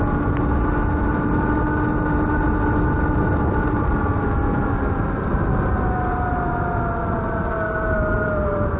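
E-bike's electric motor whining on the move, several tones held steady, then falling slowly in pitch over the last few seconds as the motor slows, over a continuous low rumble.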